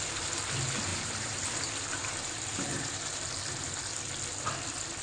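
Cabbage manchurian gravy sizzling faintly in the hot pan just after the gas is turned off: a steady hiss that eases slightly, with a small tap near the end.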